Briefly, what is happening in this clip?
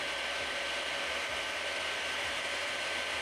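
Hot-air plastic welding gun running, its blower giving a steady hiss with a faint high whine.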